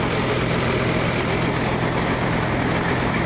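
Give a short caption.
Paddy thresher running steadily and loudly while bundles of paddy are fed by hand into its drum: a continuous mechanical roar over a steady low hum.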